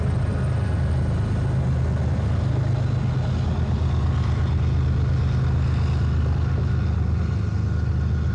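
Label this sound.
freight train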